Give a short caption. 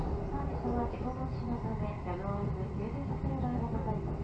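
Electric train running along the Ou Main Line, heard from inside the carriage: a steady rumble of wheels on rail.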